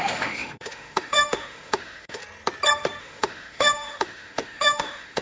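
Steady, regular ticking, about two ticks a second, each tick carrying a brief bright ring. It starts about half a second in, after a short wavering sound that cuts off abruptly.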